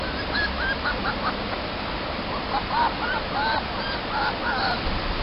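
Fox giving short, yelping calls with a rise and fall in pitch: a few about half a second in, then a quicker run of about six a couple of seconds later.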